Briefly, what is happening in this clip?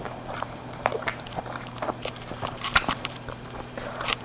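Close-miked chewing of a crispy fried egg roll: the wrapper crunching and crackling between the teeth in irregular bites, with wet mouth sounds.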